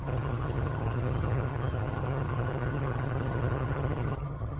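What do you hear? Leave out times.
Semi truck's diesel engine running steadily at highway cruising speed, with tyre and wind noise, heard from the cab. The sound shifts abruptly a few times where the footage switches between cameras.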